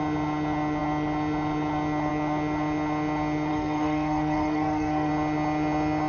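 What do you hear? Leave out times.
Hobbyking Cloud Surfer's stock electric motor and 8x4 propeller running at steady cruise throttle, heard from a camera on the plane: a steady, even-pitched hum.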